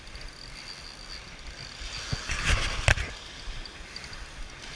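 Wind buffeting the camera microphone over small surf waves washing onto the sand, with two sharp knocks about three seconds in.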